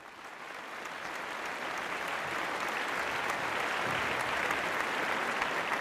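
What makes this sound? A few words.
applause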